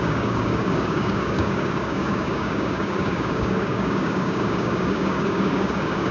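Steady room noise: a continuous low hum with an even hiss over it, unbroken throughout.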